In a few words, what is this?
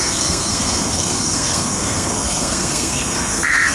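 bird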